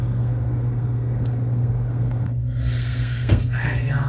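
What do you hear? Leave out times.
A steady low hum throughout.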